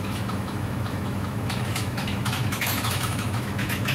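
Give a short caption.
Irregular light clicking and tapping, in quick clusters with short gaps, over a steady low hum.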